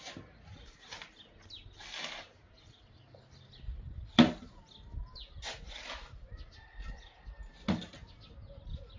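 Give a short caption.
Irregular short knocks and rustling strokes.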